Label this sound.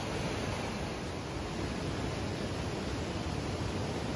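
river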